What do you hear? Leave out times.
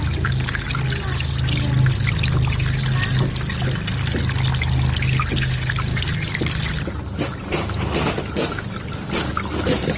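Water trickling and pouring steadily over a stacked-rock garden waterfall into a pond.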